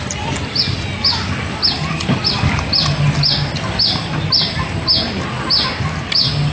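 A bird calling: one short, high, downward-sliding note repeated steadily about twice a second, starting about half a second in, over a faint low hum.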